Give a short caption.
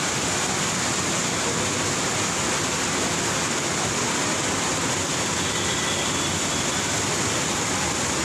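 Heavy rain pouring down onto a flooded street, a dense steady hiss of rain on standing water.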